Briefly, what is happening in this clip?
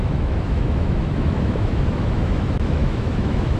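Whitewater mountain river rushing over rocks below a waterfall.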